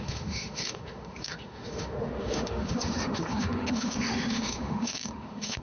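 Footsteps through pasture grass and rubbing of a handheld phone as it is carried: irregular clicks and rustles over a low rumble.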